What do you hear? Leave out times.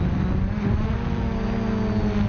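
Carbon-frame quadcopter's motors and propellers droning steadily, heard from the camera on board.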